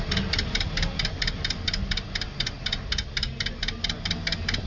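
Diesel engine of a Hunslet four-wheel diesel-mechanical shunting locomotive running, a steady low rumble with an even, fast ticking clatter of about eight ticks a second.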